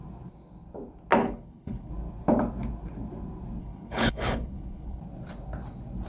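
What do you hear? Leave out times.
Handling noise as a metal clamp ring is fitted onto the body of a Makita trim router.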